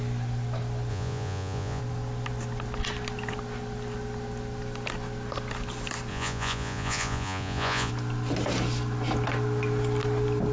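Steady electrical hum of running aquarium equipment, with scattered clicks and knocks and a short rustle about three quarters of the way through.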